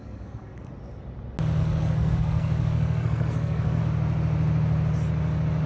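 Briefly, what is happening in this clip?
Steady low drone of a passing ferry's engine, the Heisei Iroha Maru, a replica sailing-ship ferry under way.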